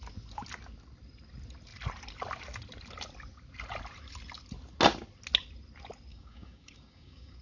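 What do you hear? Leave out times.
Hands sloshing and splashing in shallow muddy stream water while feeling along the bottom for snails.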